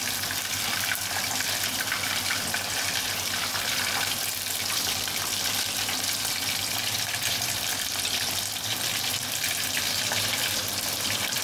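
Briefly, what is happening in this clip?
Hot oil sizzling steadily as bone-in beef short ribs deep-fry in a small copper pot.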